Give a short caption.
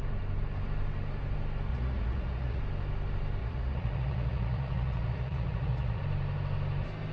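Tractor diesel engine running steadily, heard from inside the cab while the loader works.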